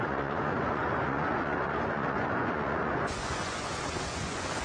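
Heavy rain pouring down in a steady hiss; about three seconds in, the sound changes to the rush of floodwater flowing fast.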